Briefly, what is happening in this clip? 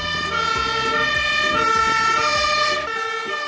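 Fire engine siren sounding a two-tone call that alternates between a high and a low note.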